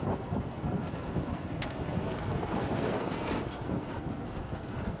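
Wind buffeting the microphone over an irregular rumbling and rattling, with a few sharp clicks.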